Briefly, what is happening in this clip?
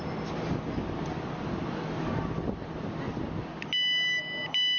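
Class 350 electric train rumbling as it slows at the platform.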